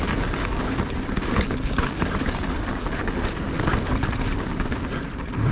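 Mountain bike riding down a dirt trail: steady wind rush on the mount-camera microphone and tyres rolling over dirt, with frequent small rattles and clicks from the bike. A heavier low thump comes just before the end.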